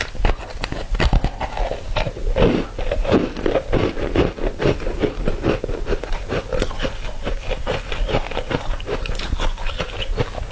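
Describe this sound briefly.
Foam ice being bitten and chewed: dense, continuous crunching and crackling as the airy ice breaks up in the mouth.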